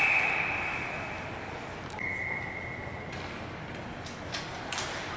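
Two long blasts on a referee's whistle over a steady haze of arena crowd noise. The first, higher blast lasts about two and a half seconds and the second, lower one about a second. A few sharp knocks follow near the end.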